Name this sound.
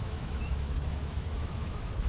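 cricket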